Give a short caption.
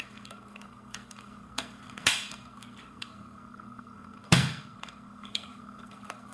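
Scissors snipping the cardboard and plastic ties of a toy dart blaster's blister pack, and the plastic blaster being handled: a dozen or so sharp snips and clicks spread irregularly, over a faint steady hum.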